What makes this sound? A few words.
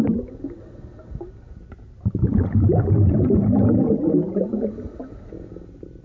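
underwater water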